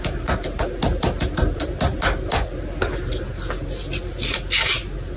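Fingers pressing and patting the cardboard back of a foam printing block down onto paper: a quick run of light taps, about five a second, for roughly three seconds. A soft peeling rustle follows near the end as the block is lifted off the wet paint.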